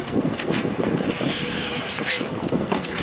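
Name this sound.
fishing reel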